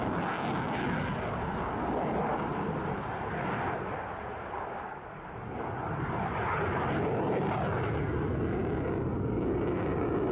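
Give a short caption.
F-16AM Fighting Falcon's Pratt & Whitney F100 turbofan in afterburner during a display, a loud, rough jet noise.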